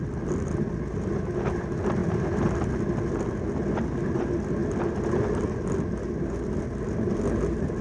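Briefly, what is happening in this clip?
Steady wind rush over the microphone with the hum of a track bicycle's tyres and chain at race speed.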